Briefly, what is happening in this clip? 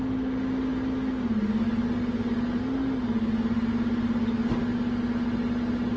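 Cat backhoe loader's diesel engine idling.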